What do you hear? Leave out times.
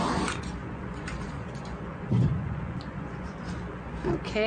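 A torch clicked to ignite.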